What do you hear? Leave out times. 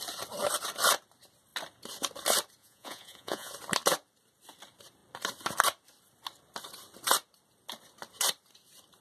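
Thin paperboard boxes being ripped and torn apart by hand, in irregular bursts of sharp tearing and crackling.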